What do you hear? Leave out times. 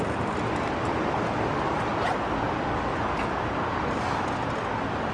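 Steady city street ambience, a low even hum of traffic and surroundings.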